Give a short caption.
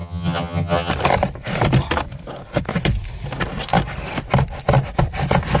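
A screwdriver and gloved hands working at the plastic pollen filter housing under a car's dashboard: irregular clicks, scrapes and rattles of metal on plastic.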